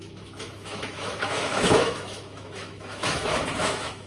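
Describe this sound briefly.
Handling noises at a kitchen sink.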